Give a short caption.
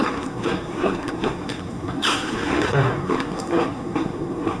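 Close-up chewing of a crisp tortilla chip dipped in salsa: about a dozen irregular crunches, some louder than others.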